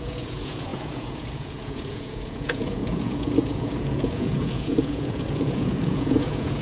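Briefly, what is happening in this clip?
Car driving in heavy rain, heard from inside the cabin: a steady engine and tyre hum on the wet road, with raindrops ticking on the windshield and roof.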